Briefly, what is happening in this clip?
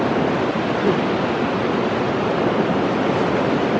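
Small ocean waves breaking and washing onto a sandy beach, a steady even wash of surf.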